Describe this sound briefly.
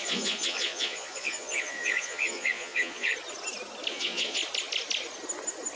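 Birds and insects.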